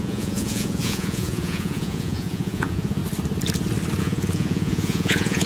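A small engine running steadily with a low, even rumble.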